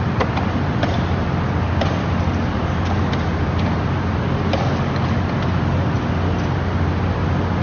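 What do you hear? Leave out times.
Steady low hum of the room, with a few short sharp clicks of wooden chess pieces set down on the board and the chess clock being pressed during a blitz game.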